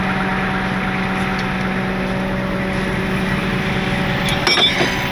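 Heavy 4x4 wrecker running steadily at the rear, a low hum with a steady higher whine over it from its hydraulics, and one sharp metal clink about three-quarters of the way through.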